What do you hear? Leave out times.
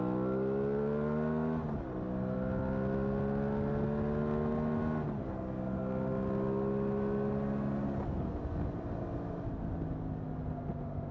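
Aprilia Tuono 660's parallel-twin engine heard from the rider's seat, accelerating hard through the gears.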